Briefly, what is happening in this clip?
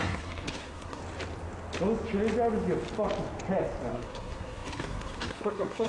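Indistinct voices talking on and off, among short hisses of aerosol spray paint cans and scuffing sounds.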